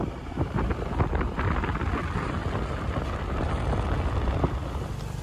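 Wind noise with rattling and knocking, as from a moving vehicle; about five seconds in it settles into a steady low engine hum.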